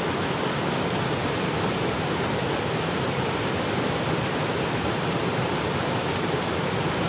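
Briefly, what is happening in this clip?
Small rocky waterfall with a steady rush of white water tumbling over boulders.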